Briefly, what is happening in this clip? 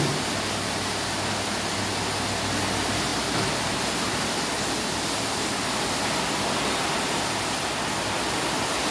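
Rollover automatic car wash machine at work: rotating brushes and water spray over the car make a steady rushing hiss.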